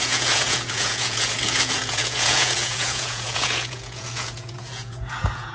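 Paper wrapping crinkling and rustling as it is handled, busiest over the first three and a half seconds or so, then quieter.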